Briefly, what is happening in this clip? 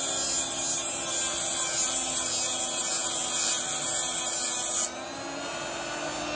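Homemade rotary tool's RS560 DC motor spinning a sanding drum, its whine wavering in pitch under load as it sands the edge of a PVC sheet.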